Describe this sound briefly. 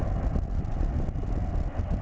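Boeing 767-300F's twin jet engines at takeoff power, a loud steady rumble as the freighter climbs out directly overhead.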